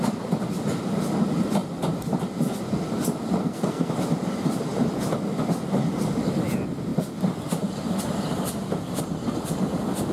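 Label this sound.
steam train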